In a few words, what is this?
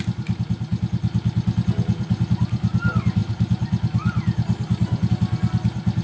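motorcycle engine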